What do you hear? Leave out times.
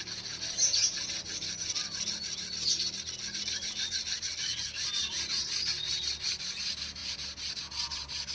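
A whetstone scraping back and forth along the steel blade of an egrek, a curved oil-palm harvesting sickle, in steady strokes.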